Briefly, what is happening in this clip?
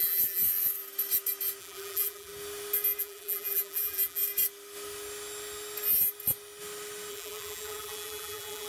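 Dremel rotary tool with a small cut-off wheel running at a steady whine while it trims around the damaged foot of a cast pewter figure. The wheel bites into the metal in many short bursts of grinding hiss.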